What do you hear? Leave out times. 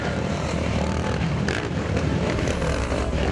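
Racing ATVs' four-stroke engines revving and pulling, the pitch rising and falling with the throttle as the quads pick their way through tight woods. Sharp knocks and cracks are mixed in several times.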